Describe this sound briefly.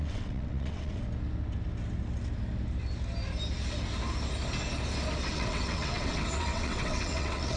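Komatsu PC220LC excavator working, its diesel engine a steady low drone.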